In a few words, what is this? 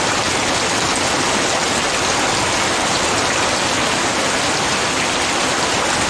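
rain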